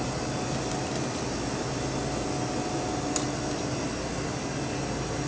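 Steady fan-like hum and hiss of commercial kitchen machinery, with one faint sharp tap about three and a half seconds in.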